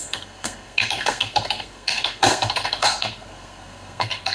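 Typing on a computer keyboard: quick runs of keystrokes with short pauses between them, and a longer pause about three and a half seconds in.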